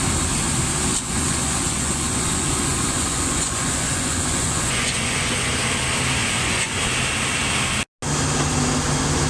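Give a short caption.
Plasser & Theurer PLM 07-275 switch tamping machine running close by: its diesel engine runs loud and steady with a low hum.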